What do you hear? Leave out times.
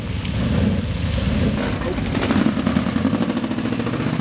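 Engines and exhausts of classic American cars cruising past at low speed, with a low pulsing exhaust note.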